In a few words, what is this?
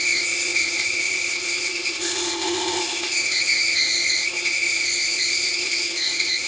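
bandsaw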